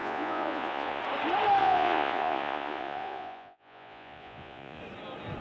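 Stadium crowd cheering and shouting as a try is scored, loudest about one and a half seconds in, then fading and cut off abruptly about three and a half seconds in; quieter crowd noise follows.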